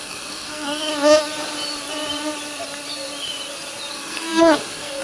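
Flying insects buzzing around the microphone, a faint wavering hum, with one passing close and loud for a moment about four and a half seconds in.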